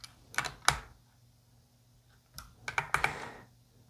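Small wrench clicking on a tuner's bushing nut as it is snugged down on a guitar headstock: two short runs of light metallic clicks, one about half a second in and another about three seconds in.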